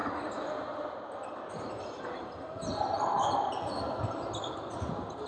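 Basketball bouncing on a hardwood gym floor in a series of thuds, with short high sneaker squeaks.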